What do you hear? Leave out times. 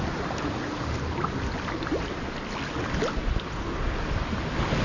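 Sea water lapping and splashing around a sea kayak and its paddle strokes, with wind noise on the microphone.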